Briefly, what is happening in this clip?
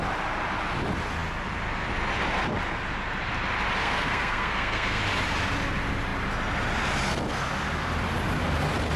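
City bus driving, heard from inside the cabin: a steady engine rumble and road noise, with the engine note rising and falling now and then.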